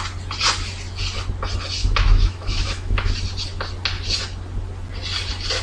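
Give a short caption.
Chalk scratching and tapping on a blackboard as words and figures are written out in short, irregular strokes, over a steady low hum.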